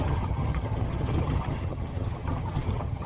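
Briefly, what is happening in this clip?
Steady low rumble of a car rolling slowly over a gravel road, heard from inside the cabin.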